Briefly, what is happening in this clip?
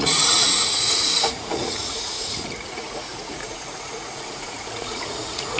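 Scuba diver breathing through a regulator underwater.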